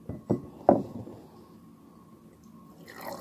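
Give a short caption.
Milk poured from a small carton into a cup.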